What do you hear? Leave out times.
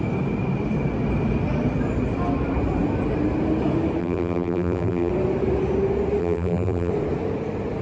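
Moscow Metro train running through the station: a steady rumble with a motor whine that rises slowly in pitch as the train accelerates.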